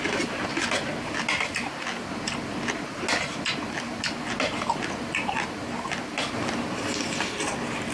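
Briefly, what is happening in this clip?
Metal spoon clicking against a stainless steel bowl as food is stirred and picked through.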